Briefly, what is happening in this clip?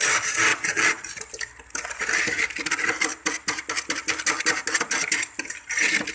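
A hand-held scraper scraping and chipping thick frost build-up off the inside wall of a freezer, in rapid irregular strokes with a crunching, clattering sound.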